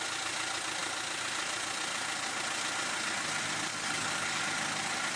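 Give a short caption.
Land Rover Defender's engine running at low revs as the 4x4 crawls over creek-bed rocks.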